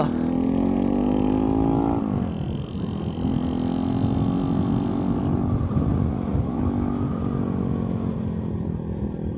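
Motorcycle engine under way, its pitch climbing for about two seconds as it accelerates, then dropping sharply and running on at slowly changing revs.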